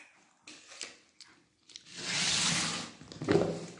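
Plastic insulated casserole being handled and its lid pulled off: a few light clicks, then a rubbing hiss lasting about a second, then a louder clunk about three and a half seconds in as the lid comes away.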